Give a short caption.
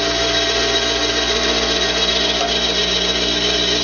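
Bench grinder sharpening a steel hedge shear blade: a steady motor hum under the loud hiss and rasp of the steel against the grinding wheel as the dull edge is ground.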